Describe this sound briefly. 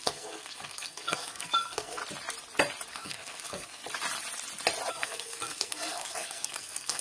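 Food sizzling as it fries in a metal wok, stirred with a slotted metal spatula that scrapes and clicks against the pan at irregular moments over a steady hiss.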